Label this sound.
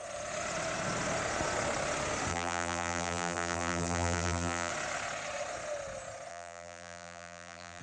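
tractor engine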